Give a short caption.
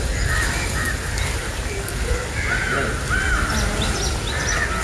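Crows cawing: many short, overlapping caws throughout, over a low steady rumble.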